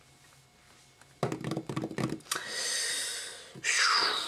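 Handling noise: a quick run of knocks and clicks about one and a half seconds in, then a breathy rushing noise with a falling sweep near the end.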